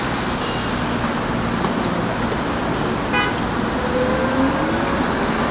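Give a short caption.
City street traffic: a steady wash of passing motor vehicles and road noise.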